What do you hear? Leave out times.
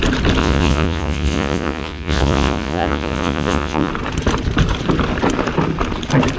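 Mountain bike rolling down a dirt singletrack: tyres on dirt and roots with a dense rattle of clicks and knocks from the bike, and wind on the microphone.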